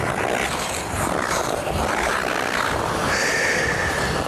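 Figure skate blades scraping and gliding across the ice, over a steady low rumble, with a brief thin high tone about three seconds in.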